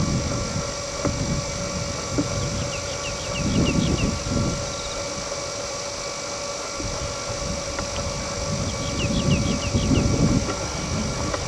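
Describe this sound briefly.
Wind buffeting the camcorder microphone in irregular low rumbling gusts, over a faint steady camera hum.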